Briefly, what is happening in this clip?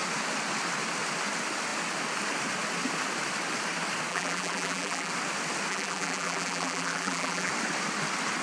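Small woodland brook rushing and splashing over a rocky cascade.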